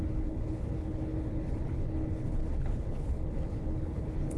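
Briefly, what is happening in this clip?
Diesel semi-truck engine heard from inside the cab while driving, a steady low drone with road rumble.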